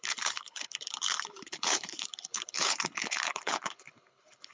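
Baseball card pack wrapper crinkling and tearing as it is ripped open by hand, in irregular rustling bursts that stop about four seconds in.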